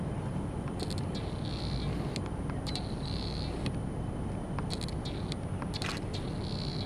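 Insects chirping in a few short, high bursts, with scattered sharp clicks over a steady background hiss.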